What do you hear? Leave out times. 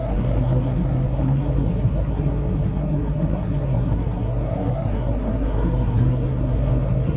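Volvo B9TL double-decker bus running on the move, heard from inside the saloon. Its six-cylinder diesel engine rumbles beneath steady whining tones.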